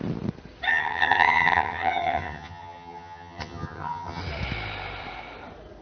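A rooster crowing once, a high call in three or four segments lasting just over a second, followed by a fainter hiss with a low rumble.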